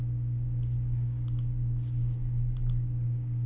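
Computer mouse clicking a few times, twice in quick pairs, over a steady low hum.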